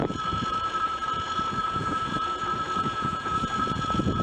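ES2G "Lastochka" electric train running away down the track, its wheels on the rails giving an uneven low rumble, with a steady high-pitched whine throughout.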